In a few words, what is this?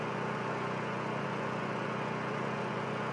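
generator engine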